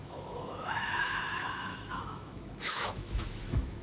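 A man's breathy, whispered vocal sound, then a loud, sharp burst of breath, like a hiss or gasp, about three seconds in, followed by two low thumps.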